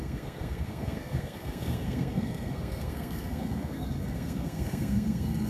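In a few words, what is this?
car engine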